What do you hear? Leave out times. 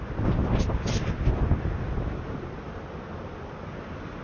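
Waterfall pouring at close range, a steady rush of falling water.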